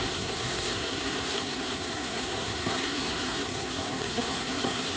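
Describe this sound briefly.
Sweet leaf (phak wan) greens sizzling in hot oil with garlic and chili in a nonstick pan as they are stir-fried and tossed with a slotted spatula, over a steady low hum.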